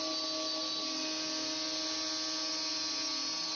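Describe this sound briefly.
DeWalt DWP-611 router spindle on an X-Carve CNC machine running steadily while a 1/8-inch two-flute carbide endmill takes shallow dry roughing passes in 6061 aluminum.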